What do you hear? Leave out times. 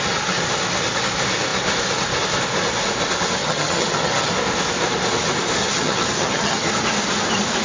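Steam locomotive working up the grade close by, with steady hissing steam and rapid exhaust beats that crowd together as it passes.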